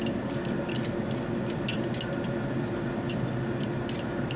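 Light, irregular clicks and clinks of laboratory glassware being handled: a glass test tube taken from a plastic rack and a dropper or glass stirring rod tapping against it, over a faint steady hum.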